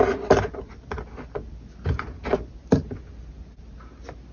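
Light clicks and taps of small items being handled and set down in a felt-lined drawer organizer, about ten short knocks, loudest in the first second and again two to three seconds in.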